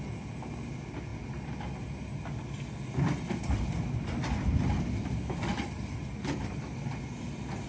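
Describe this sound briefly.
Hidromek 300 crawler excavator's diesel engine running steadily under hydraulic load while it digs. Scattered clanks.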